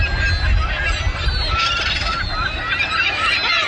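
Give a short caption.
A gull colony calling.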